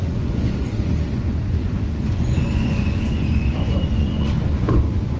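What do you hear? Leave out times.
MTR Tung Chung line K-Train electric multiple unit standing at the platform with a steady low hum.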